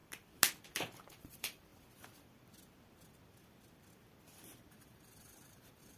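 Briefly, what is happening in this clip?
Felt-tip marker scratching over paper, with a handful of sharp clicks.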